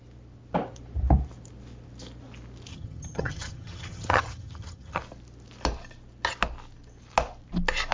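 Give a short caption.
Utensils knocking and scraping as coconut oil is scooped from a plastic jar and stirred through cooked rice in a rice cooker's inner pot: scattered short clicks and knocks, over a steady low hum.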